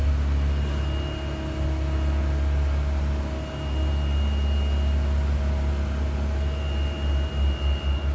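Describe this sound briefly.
Construction-site machinery: a diesel engine running steadily.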